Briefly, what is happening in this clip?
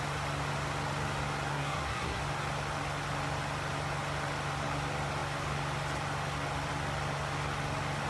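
Steady low hum with a few faint higher tones, unchanging throughout: room tone of running bench equipment.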